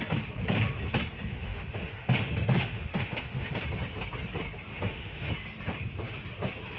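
Passenger train running, heard from an open coach door: a steady rumble with the wheels clacking irregularly over rail joints and points. The loudest pair of knocks comes about two and a half seconds in.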